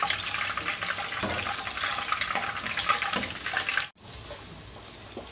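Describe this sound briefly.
Marinated chicken pieces deep-frying in hot oil in a kadai: a dense, steady sizzle full of fine crackles.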